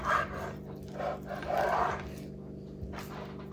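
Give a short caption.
Kitchen knife sawing back and forth through raw bacon on a wooden cutting board, in two stretches of rasping strokes, with a few sharp knocks of the blade on the board.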